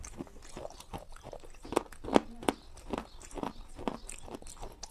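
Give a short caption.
A person chewing and eating close to a clip-on microphone.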